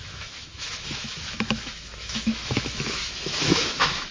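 Rustling and clicking of a phone being handled close against clothing and bedding, over a low steady rumble inside a bus.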